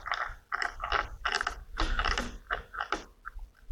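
Handling noise from a handheld camera being carried: faint, irregular crunching and clicking, several a second, with a sharper click near the end.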